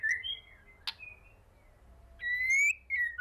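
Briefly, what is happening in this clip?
White-rumped shama (murai batu) singing.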